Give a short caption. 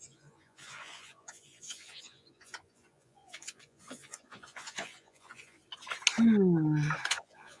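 Scattered clicks, taps and rustles of paper and craft tools being handled on a work table, with a few sharper clicks. Brief voice sounds come in between.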